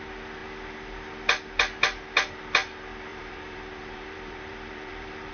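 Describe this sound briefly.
Steady room hum with fan-like noise and a few constant low tones.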